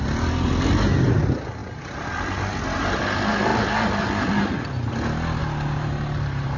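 ATV (four-wheeler) engine revving up and down as it turns circles. It eases off about a second in, then runs more steadily with small swells of throttle.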